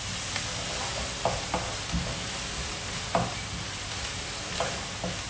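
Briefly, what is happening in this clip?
Chopped onion and garlic sizzling in a nonstick frying pan while a wooden spoon stirs and scrapes them, with irregular knocks of the spoon against the pan.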